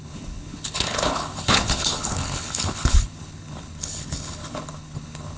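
A page of a large hardcover art album turned by hand: a papery swish and rustle with a couple of sharp crisp ticks, ending in a soft thud as the page is laid flat about three seconds in.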